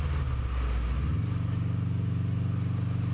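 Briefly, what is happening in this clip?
Turbocharged EJ20 flat-four of a Subaru Liberty RS running through a 3-inch Hi-Tech exhaust, heard at the tailpipe while driving.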